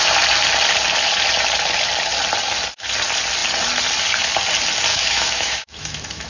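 Okra pieces deep-frying in hot oil, a loud, steady sizzle. It cuts off briefly twice and comes back a little quieter after the second break.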